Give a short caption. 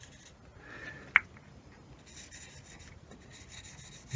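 Felt-tip permanent marker drawn in faint scratchy strokes over bare yew wood, marking out legs to be cut.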